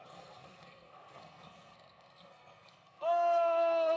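Arena crowd noise, then about three seconds in the basketball game buzzer sounds the end of the first quarter: a loud, steady horn tone held for about a second.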